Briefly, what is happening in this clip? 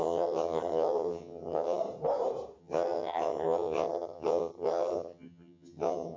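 Shelter dogs barking repeatedly in a kennel.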